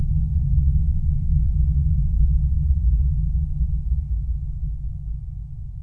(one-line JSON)
{"title": "Utena, Lithuania, fence-geophone", "date": "2020-02-06 17:45:00", "description": "temporary sonic intrusion into into the cityscape. some new building surrounded by metallic fence. lowest drone recorded with LOM geophone.", "latitude": "55.50", "longitude": "25.60", "altitude": "102", "timezone": "Europe/Vilnius"}